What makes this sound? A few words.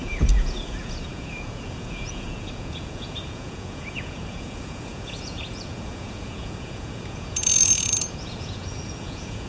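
outdoor ambience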